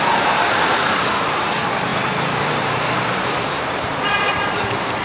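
Steady city street traffic noise, with a vehicle engine passing through. A brief horn toot sounds about four and a half seconds in.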